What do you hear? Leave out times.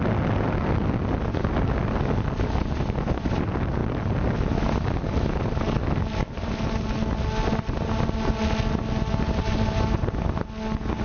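Quadcopter's electric motors and propellers buzzing steadily, recorded from the GoPro slung beneath it, with wind rushing over the microphone.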